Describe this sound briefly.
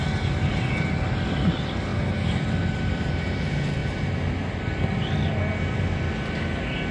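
Steady low outdoor rumble with a few faint, short chirping calls from a large flock of black birds.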